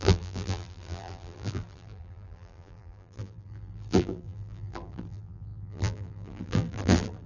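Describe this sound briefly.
Knocks, clicks and rattles of a work van's cargo area being opened and gear handled.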